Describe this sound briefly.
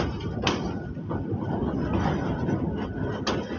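Passenger train coaches rolling past close by: a steady rumble with sharp clacks as the wheels cross rail joints.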